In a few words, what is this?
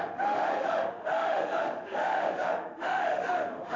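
crowd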